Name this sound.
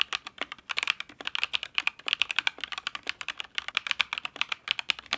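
mechanical keyboard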